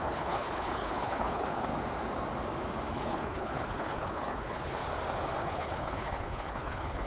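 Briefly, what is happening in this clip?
Diesel engines of a Hitachi tracked excavator and a tracked piling rig running steadily, a continuous mechanical drone.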